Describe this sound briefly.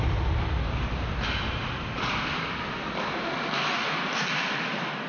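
Ice hockey game in play: a low rink rumble with several short hissing scrapes of skates on the ice and a few thuds.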